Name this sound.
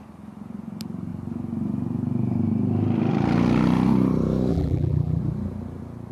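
vehicle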